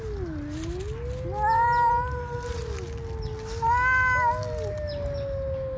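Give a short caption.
Two cats yowling at each other in a standoff, a caterwauling threat display that comes before a fight. One long, low, wavering yowl runs on almost without a break.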